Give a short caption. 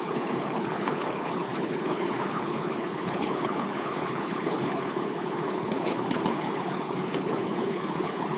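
Ride-on miniature railway train running along the track, heard from a passenger car: a steady rumble of wheels on rails, with scattered sharp clicks.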